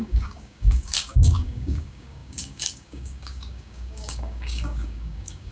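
Chewing, with the crackle and wet squish of boiled crayfish shells being pulled apart by hand, in scattered clicks and crunches.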